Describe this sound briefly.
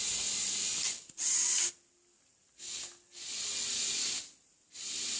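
Power Functions electric motors of a Lego Technic 42009 Mobile Crane running through its plastic gear trains as the boom is raised, giving a steady high whirring hiss.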